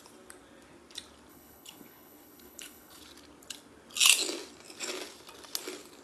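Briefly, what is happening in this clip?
Close-miked mukbang eating: chewing and biting on boiled seafood, with scattered small clicks and smacks.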